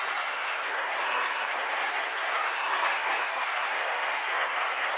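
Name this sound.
ocean waves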